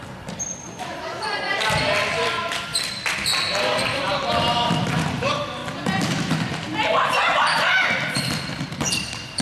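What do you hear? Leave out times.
A basketball bouncing on a hardwood gym floor during play, under continuous shouting and talking from players and spectators, echoing in a large gym.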